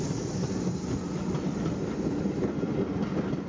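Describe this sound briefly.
Rebuilt Bulleid Battle of Britain class three-cylinder steam locomotive 34053 working hard as it approaches and passes with a train of coaches.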